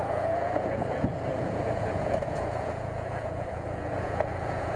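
Lada Niva (VAZ-2121) engine running steadily while the car works through deep mud, its note wavering slightly up and down.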